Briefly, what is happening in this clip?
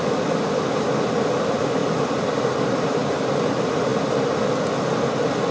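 Tesla Model S climate system running while parked.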